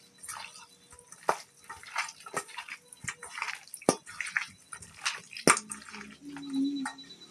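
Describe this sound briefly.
Hands kneading raw chicken pieces with salt and spices in a stainless steel bowl: a run of short wet squelches and clicks.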